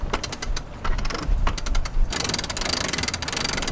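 Sailboat deck winch being cranked, its pawls clicking in quick succession and running together into a fast ratcheting about halfway through, as the mainsail is hoisted.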